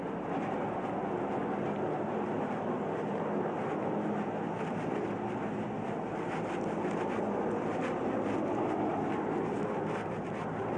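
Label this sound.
machinery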